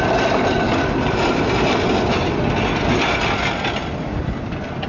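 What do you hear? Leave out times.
Blackpool twin-car tram set 675+685 running past close by, its wheels and running gear loud on the rails.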